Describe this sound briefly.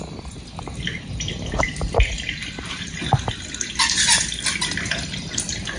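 1960s Crane porcelain trough urinal being flushed by its manual flush valve.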